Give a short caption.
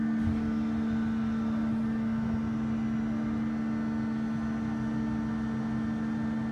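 Hydraulic ground power unit running with a steady hum and a strong low tone, pressurising the Airbus A330's hydraulic system for a landing-gear test.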